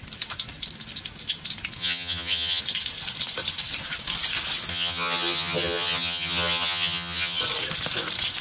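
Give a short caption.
Sliced onions frying in hot oil in a metal wok.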